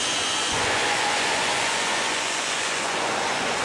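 Jet funny car's jet engine at full power with afterburner, launching down the drag strip. A loud, steady rush that grows fuller and deeper about a second in as the car leaves the line.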